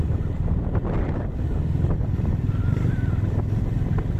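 Engine of the moving vehicle carrying the camera running steadily, with a dense low hum and wind noise on the microphone.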